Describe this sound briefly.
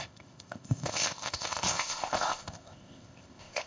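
Laminated cardboard of an eyeshadow palette being torn and peeled off the shadow pans by hand.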